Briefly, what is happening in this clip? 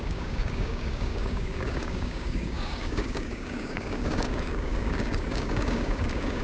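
Mountain bike riding down a dirt trail: wind buffeting the camera microphone and tyres rolling over the dirt, with scattered rattles and clicks from the bike.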